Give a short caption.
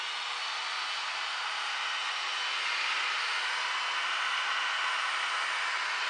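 Some rustling and a couple of clicks.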